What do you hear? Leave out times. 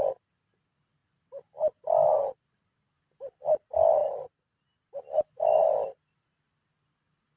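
Spotted dove cooing.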